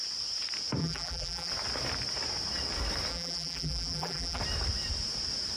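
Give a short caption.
Steady high-pitched insect chorus throughout.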